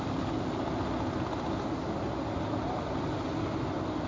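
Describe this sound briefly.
Fishing boat engines running in a steady drone that wavers slightly in pitch, over the rush of breaking surf.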